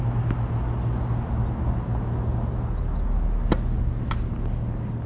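Tennis ball on a racket: two sharp pops about half a second apart, the first the louder. A steady low hum runs underneath.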